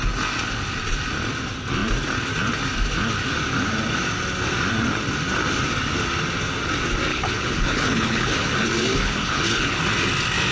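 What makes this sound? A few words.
motorcycle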